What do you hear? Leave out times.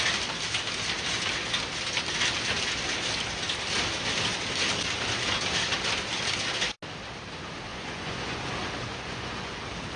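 Heavy rain pelting down in a dense crackling hiss.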